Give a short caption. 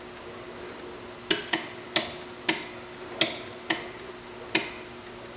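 About twenty sharp clicks at irregular intervals, some in quick runs of two or three, each with a short ringing tail: the switching of the ferrofluid sculpture's electromagnet on and off.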